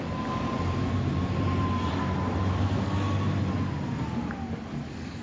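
A motor vehicle running: a low engine rumble with a thin high whine that holds steady, then drops a little in pitch near the end.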